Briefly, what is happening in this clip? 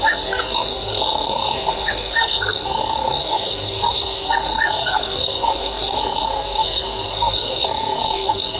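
Steady, shrill chorus of crickets and other insects.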